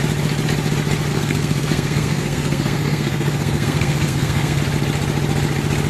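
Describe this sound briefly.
Band sawmill running steadily with a strong hum as its blade saws lengthwise through a log.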